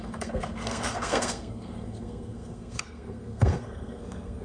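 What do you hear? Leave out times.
Handling noise of a phone being set up and propped on a makeshift stand.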